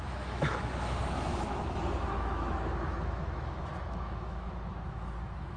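Road traffic noise: a vehicle going by, its engine and tyre noise swelling over the first second or two and slowly fading. A single sharp click comes about two-thirds of a second in.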